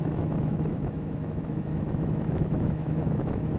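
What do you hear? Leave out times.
Motorboat engine running steadily as the boat moves along, with wind buffeting the microphone.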